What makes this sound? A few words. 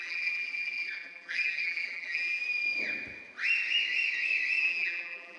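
whistle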